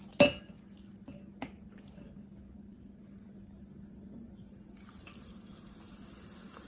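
A metal spoon clinks sharply once against a glass mixing bowl of gram-flour batter. From about four and a half seconds in, hot oil sizzles steadily in a frying pan as a batter-coated onion slice goes in to deep-fry.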